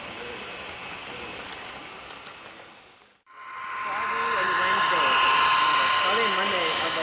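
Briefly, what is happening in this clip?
Model trains running past on a club layout: a steady whir of small motors and wheels on the rails.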